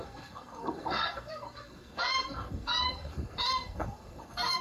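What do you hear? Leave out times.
Thick corn batter for pamonha being stirred with a long metal spoon in a plastic tub, in irregular wet strokes.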